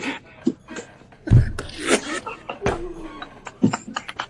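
Men laughing quietly in short breathy laughs, with a sudden low thump about one and a half seconds in.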